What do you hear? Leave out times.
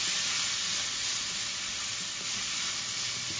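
Straw mushrooms sizzling in oil in a wok as they stir-fry, a steady hiss with a few light knocks from the spatula against the pan.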